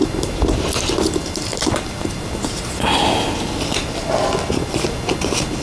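Paper and card packaging handled by hand: quiet rustling and crinkling with scattered small clicks, and a short tearing sound lasting about a second a little past the middle, as a bank card's paper packet is opened.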